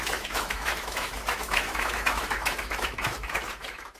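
Audience applauding, a dense patter of many hands clapping that stops abruptly near the end.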